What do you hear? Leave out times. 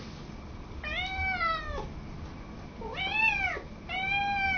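Several domestic cats meowing over and over, a string of short calls that each rise and fall in pitch, begging for food and treats.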